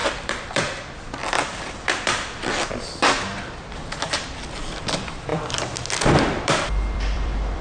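Vinyl wrap film being stretched, laid and squeegeed onto a car body: irregular crackles and sharp snaps as the film pulls and lifts, with a longer scraping swish about six seconds in.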